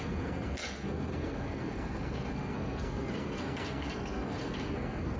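Factory machinery running steadily with a low rumble. A sharp clack comes right at the start and another just under a second in, followed by fainter, irregular clicks and knocks.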